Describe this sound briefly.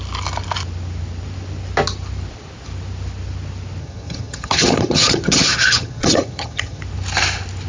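Hands dropping shredded paper and sequins onto slime in a glass tray.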